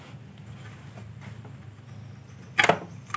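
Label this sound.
circuit board handling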